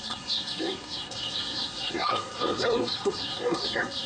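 Animal calls: short high chirps repeating a few times a second, with a louder pitched call holding one note for about half a second near the middle.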